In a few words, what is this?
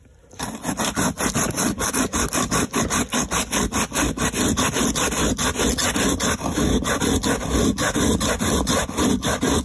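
aluminum foil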